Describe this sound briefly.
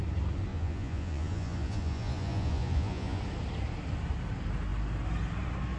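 Street traffic ambience: a steady low rumble of cars on the road, with a few faint short high chirps over it.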